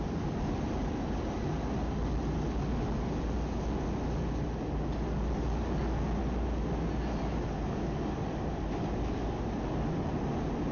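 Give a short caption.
Stockholm Metro C6 train running along the track: a steady rumble of wheels and motors that grows gradually louder.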